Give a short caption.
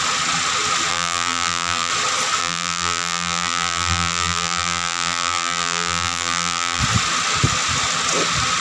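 Steady background hum and hiss, with a few soft knocks now and then.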